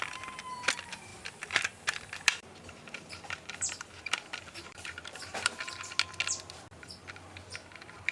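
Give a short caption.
Irregular small clicks and taps of plastic and metal parts being handled and fitted on a toy M16 rifle, with a small screwdriver at work at the receiver.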